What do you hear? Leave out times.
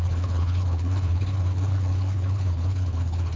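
Dirt-track stock car's engine heard from inside the cockpit, dropping from about 2,300 rpm to a steady near-idle around 1,300 rpm.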